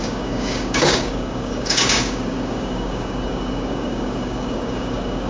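Handled slices of dry toast giving two short scraping rustles, one about half a second in and a longer one about one and a half seconds in, over a steady background hum.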